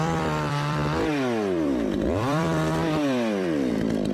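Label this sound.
chainsaw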